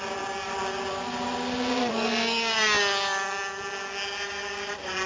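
Racing motorcycle engines at high revs on the circuit, their pitch dropping about two seconds in and again near three seconds, when the sound is loudest, as a bike passes or shifts down.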